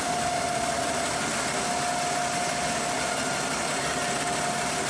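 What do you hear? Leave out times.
CNC wood sanding and brushing machine running, its motors giving a steady hum with a thin whine.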